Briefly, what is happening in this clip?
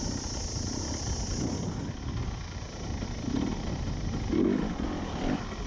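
Dirt bike engine running while riding.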